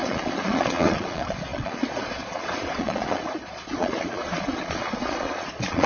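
A dog splashing and pawing at the water in an inflatable paddling pool: a continuous run of irregular splashes and sloshing.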